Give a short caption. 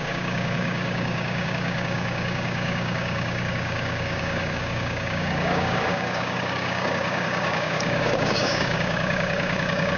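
New Holland Workmaster 25 compact tractor's three-cylinder diesel engine running at low speed as the tractor creeps forward.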